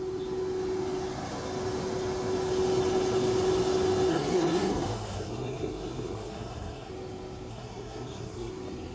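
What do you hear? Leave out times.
Electric inflatable blower, a small 220 V centrifugal air-model fan, running steadily and keeping an inflatable tent pumped up.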